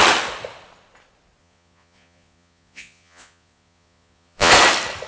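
Two pistol shots about four and a half seconds apart, each a sharp crack that echoes away over about a second, with a couple of faint clicks between them.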